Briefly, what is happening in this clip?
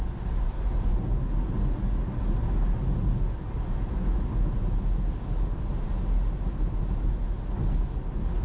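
Steady low tyre and road rumble heard inside a Tesla's cabin while cruising at about 50 mph on the freeway, with a faint steady tone above it.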